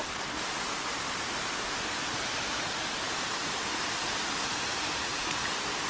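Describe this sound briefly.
Waterfall pouring into a pool: a steady, dense rush of falling water.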